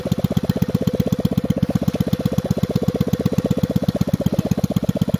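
Rebuilt 110 cc single-cylinder four-stroke step-through motorcycle engine idling steadily, with an even, rapid putter of about a dozen exhaust pulses a second.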